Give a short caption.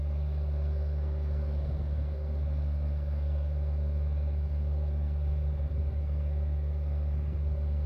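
Bobcat skid-steer loader's engine running steadily, powering a hydraulic auger drive that turns a steel ground screw into the ground.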